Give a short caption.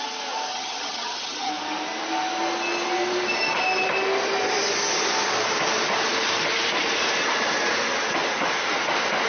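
Kintetsu Vista Car limited express running past close by, its wheels clicking rapidly over rail joints, with an electric motor whine that rises in pitch as it gets louder.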